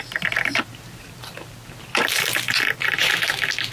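Crisp-crusted naan flatbread being torn apart by hand, crackling. There is a short burst at the start, then a longer, denser stretch of crackling from about two seconds in.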